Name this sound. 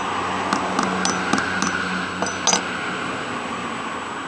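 hammer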